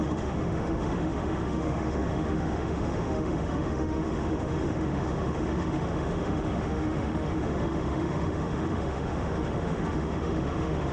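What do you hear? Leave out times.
Cat D8K bulldozer's six-cylinder turbo diesel running steadily under load as its blade pushes through deep snow, with a rattling clatter from its steel tracks.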